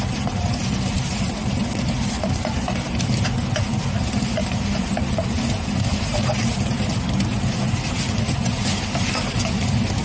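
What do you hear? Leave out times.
Scrambled eggs sizzling in oil in a wok while a wooden spatula stirs and scrapes them.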